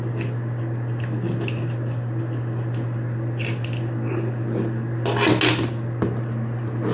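Plastic action figures being handled and moved on a wooden tabletop: faint clicks and taps, then a louder knock and rustle about five and a half seconds in. A steady low hum runs underneath.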